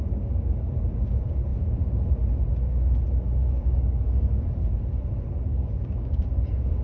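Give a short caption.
Steady low rumble of a coach running along a wet highway, heard from inside at the front of the bus: engine and tyre noise with no change in pace.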